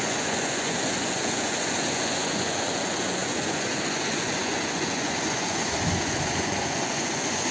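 Steady rushing of a fast, turbulent river.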